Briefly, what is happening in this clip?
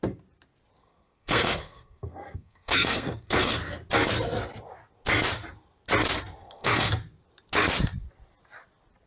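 An 18-gauge narrow-crown stapler firing staples into a wooden cabinet frame again and again.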